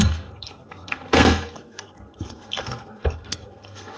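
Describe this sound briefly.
Fork clinking and scraping against a plate of spaghetti.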